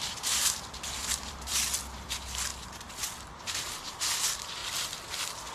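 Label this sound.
footsteps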